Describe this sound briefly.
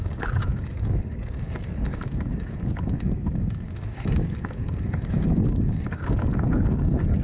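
Mountain bike riding fast down a dirt trail: wind buffeting the microphone in a steady low rumble that swells and eases, with tyres crunching over the dirt and the bike's chain and parts rattling and clicking over bumps.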